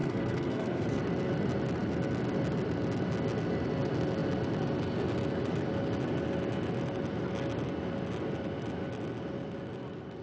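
Jet airliner cabin noise in flight: the steady roar of the engines and rushing air with a steady hum, fading out near the end.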